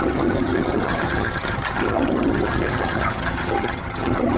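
Suzuki outboard motor idling steadily close by.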